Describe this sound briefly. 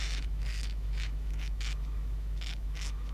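Metal dip-pen nib scratching across paper in a run of short, irregular strokes, over a steady low hum.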